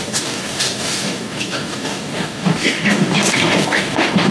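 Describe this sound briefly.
Puppy panting in quick, short breaths while scuffling about on a dog bed.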